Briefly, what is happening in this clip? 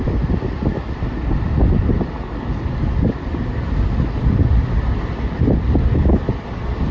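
Wind buffeting the microphone: a loud, uneven low rumble broken by frequent sharp gusts.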